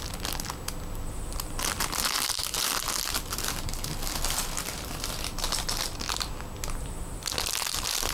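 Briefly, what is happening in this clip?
Clear plastic bags crinkling in irregular bursts as bagged squishy toys are picked up, turned over and rummaged through in a pile.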